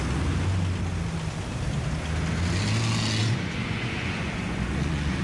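Vehicle engine running steadily at low speed on a dirt trail, a low drone with a brief hiss about two and a half seconds in.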